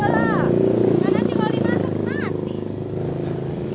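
A motor vehicle passing on the street: its engine grows louder to a peak about a second in, its pitch drops as it goes by, and it fades away. Faint voices are heard over it.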